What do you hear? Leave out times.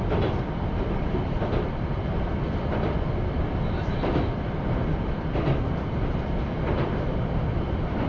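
Electric train running at speed, heard from the driver's cab: a steady rumble with repeated clacks as the wheels cross rail joints.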